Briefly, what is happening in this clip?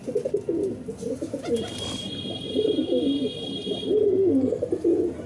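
A flock of domestic pigeons cooing, many calls overlapping without pause.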